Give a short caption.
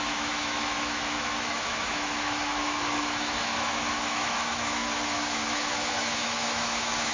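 CNC machining center running while milling an aluminium air-conditioner panel: a steady whir and hiss with two steady low hum tones.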